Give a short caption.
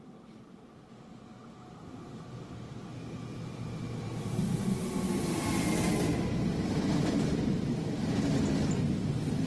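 Trenitalia ETR 425 'Jazz' electric multiple unit arriving at a platform.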